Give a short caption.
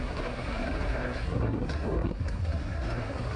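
Mountain bike riding down a dirt jump trail, heard on a GoPro action camera: steady wind rush on the microphone with tyre rumble.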